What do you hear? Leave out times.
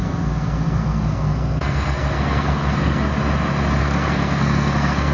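Diesel engine of a Mack log truck running steadily with a low, even drone.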